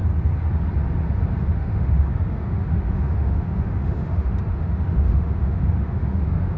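Steady low road and engine rumble inside the cabin of a moving car, heard through a phone's microphone.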